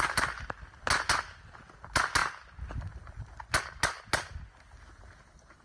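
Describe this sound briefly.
Rifle shots from an HK MR556 semi-automatic 5.56 mm rifle, several dozen of them fired at an irregular pace, singly and in quick runs.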